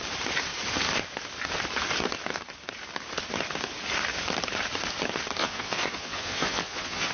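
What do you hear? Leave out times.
Heavy rain falling steadily: a dense hiss crowded with many sharp separate taps of drops striking close by.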